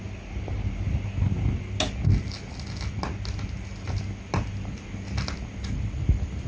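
Technics SL-3 linear-tracking turntable running, near silent: faint scattered clicks and ticks over a low hum, the loudest a pair of sharp clicks about one and a half seconds in.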